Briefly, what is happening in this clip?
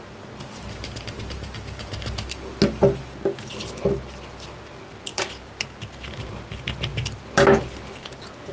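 Steel parts of a 1917 Artillery Luger (Lange Pistole 08) being taken apart by hand and set down on a rubber mat: irregular small metallic clicks, scrapes and clinks, with a few louder knocks spread through.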